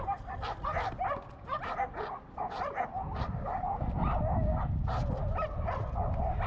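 Dog barking over and over in quick succession, a few barks a second, while it faces a decoy during bite-work training.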